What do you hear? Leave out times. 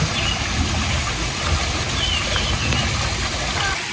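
Small birds chirping in short, scattered calls over a steady background of trickling water.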